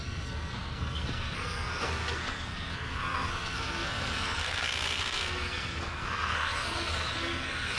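Electric radio-controlled euro race trucks running laps, their motors and gears whining in pitches that rise and fall as they speed up and brake through the turns.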